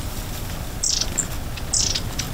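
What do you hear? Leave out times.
Long-tailed tits giving short, thin high calls.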